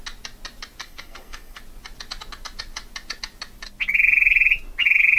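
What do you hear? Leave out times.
Cockatiel whistling.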